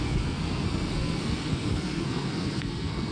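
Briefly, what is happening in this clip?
Wind buffeting the microphone over the steady wash of breaking surf.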